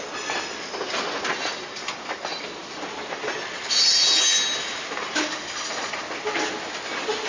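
Freight train of covered hopper cars rolling past, wheels clicking and rattling over the rail joints, with a loud, high-pitched wheel squeal for about a second around the middle.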